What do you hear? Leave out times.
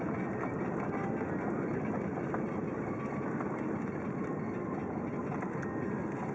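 Cabin roar of an Airbus A330-300 rolling out on the runway just after touchdown, spoilers raised: a steady rush of engine and wheel noise that eases slightly as the airliner slows.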